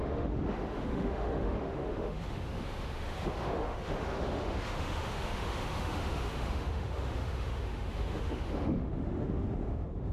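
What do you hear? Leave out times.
Wind rushing over a helmet camera's microphone in skydiving freefall.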